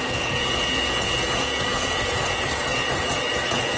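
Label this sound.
hand mixer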